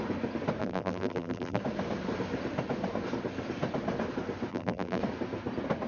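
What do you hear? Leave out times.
Coal train's gondola cars rolling steadily past: a continuous rumble of steel wheels on rail with rapid clickety-clack from the wheels.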